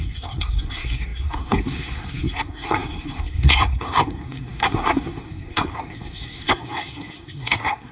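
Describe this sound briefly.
African elephant drinking from a bucket: irregular short wet slurps and splashes as it draws water up its trunk and squirts it into its mouth.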